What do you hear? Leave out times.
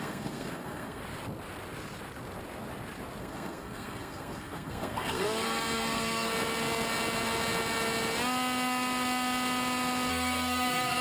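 Wind rushing over an RC plane's onboard camera in flight.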